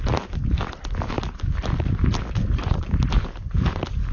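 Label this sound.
footsteps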